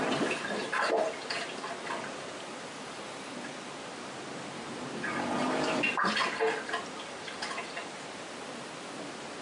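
Bosch SHE4AP02UC dishwasher drain pump running in two short bursts of about two seconds each, water gurgling through it, and stopping in between. This is the start-and-stop fault: the pump keeps cutting out while water is still in the sump and fails to pump much of it out.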